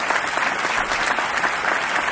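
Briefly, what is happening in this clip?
Audience of a banquet hall applauding steadily.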